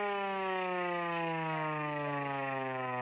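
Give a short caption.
MS-590 electric motor-driven siren growling.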